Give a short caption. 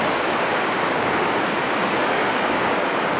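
Moderate Baltic Sea surf breaking and washing up a sandy beach: a steady, unbroken rush of waves, picked up by a camera's built-in microphone.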